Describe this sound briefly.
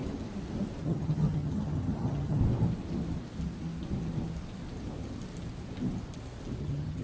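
Thunder rumbling and slowly dying away over falling rain.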